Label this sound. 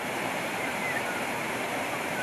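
stream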